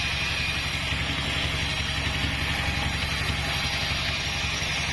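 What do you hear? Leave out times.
Band sawmill running steadily, its blade ripping lengthwise through a Bayur log: a steady machine drone with the hiss of sawing over it.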